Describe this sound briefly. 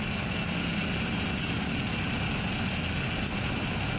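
Woodland Mills HM130MAX portable bandsaw mill running steadily under load, its engine and band blade sawing lengthwise through a log.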